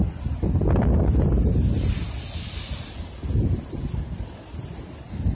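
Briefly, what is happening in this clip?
Gusting wind buffeting the microphone over choppy lake waves breaking and splashing against a stepped concrete shoreline, rising and falling in loudness.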